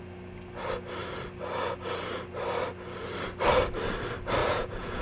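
A man breathing in quick, heavy gasps, about two a second, starting about half a second in and growing louder from about three and a half seconds in.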